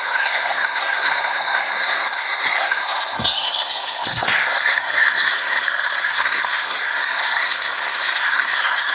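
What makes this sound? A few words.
applause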